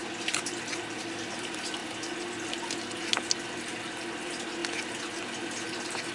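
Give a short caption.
Steady running water with a low pump-like hum.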